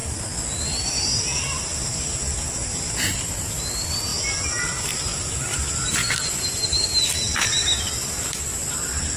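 Outdoor ambience: a steady high insect trill, a few short rising bird chirps in the first half, and a couple of sharp clicks, over a low rumble.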